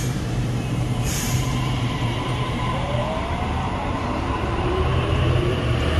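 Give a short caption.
Sydney Trains Waratah electric train pulling away.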